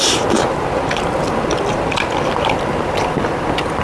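A person chewing and biting a fried chicken wing close to the microphone, with scattered small crunches and clicks.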